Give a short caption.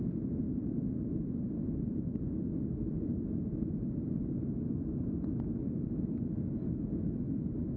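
Cabin noise inside a Boeing 737-800 climbing after takeoff: the steady, deep rumble of its CFM56-7B turbofan engines and the airflow over the fuselage.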